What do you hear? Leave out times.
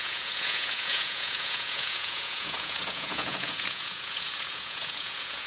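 Spicy seasoned chicken pieces and sliced onion sizzling in oil in a nonstick frying pan, a steady high hiss, with a few light clicks and scrapes as a utensil moves the food around.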